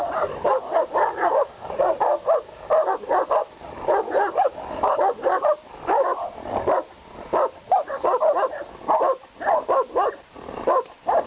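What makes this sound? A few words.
dog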